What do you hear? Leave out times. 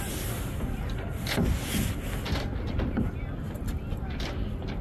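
Champagne splashing out of a bottle onto a fibreglass boat deck, followed just before the midpoint by a sharp knock as the glass bottle is set down on the deck, with a few lighter knocks after it.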